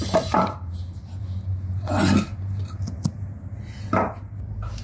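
Wooden boards being handled and slid under the minibus's rear dual wheels: a few separate scrapes and knocks of wood, over a steady low hum.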